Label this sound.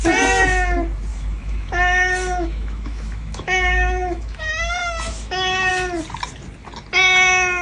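cat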